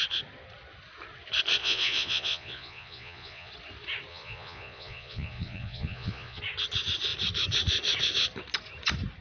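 A dog scratching: quick, even scratching strokes, about ten a second, in three bursts of about a second each, with two sharp clicks near the end.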